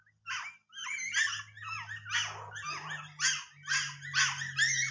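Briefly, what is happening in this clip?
Young puppies crying: many short, high-pitched whines and yelps, often overlapping, coming in busy spells with quieter gaps between them.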